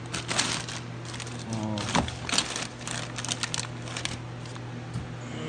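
Rummaging through a drawer of parts: plastic bags crinkling and small metal parts clicking and clattering, over a steady low hum.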